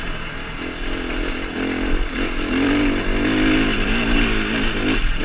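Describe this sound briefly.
Dirt bike engine pulling up a steep, rocky trail.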